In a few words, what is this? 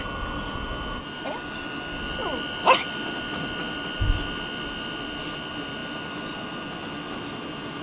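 dog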